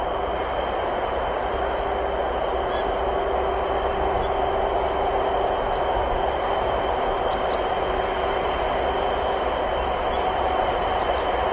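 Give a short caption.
2TE116 twin-unit diesel locomotive, with its two 16-cylinder V diesel engines, running steadily as it hauls a freight train of tank cars towards the listener, with a steady high whine over the engine noise.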